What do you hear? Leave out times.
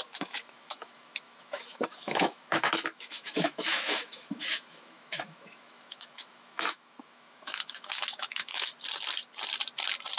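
Foil trading-card pack wrapper being torn open and crinkled, with the card box handled.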